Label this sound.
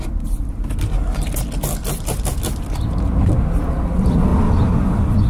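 outdoor ambience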